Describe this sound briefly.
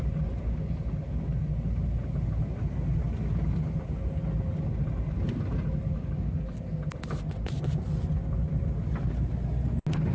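Steady low rumble of a moving road vehicle, engine and road noise.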